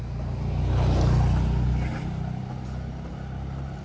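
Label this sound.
motor vehicle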